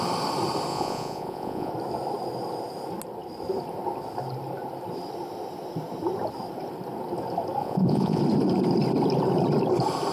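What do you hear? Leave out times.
Scuba diver breathing through a regulator underwater.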